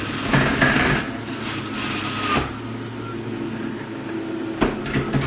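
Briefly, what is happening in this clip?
Breville centrifugal juicer motor running on its low speed with a steady hum.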